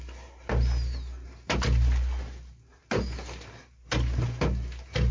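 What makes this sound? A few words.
impacts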